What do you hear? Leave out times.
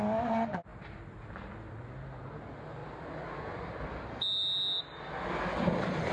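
Rally cars driving flat out one after another, engines revving up and falling back through the gear changes, with tyres skidding.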